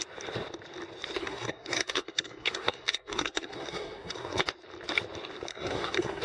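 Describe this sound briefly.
Irregular crunching and crackling of a climber's steps on loose ground, mixed with rustling.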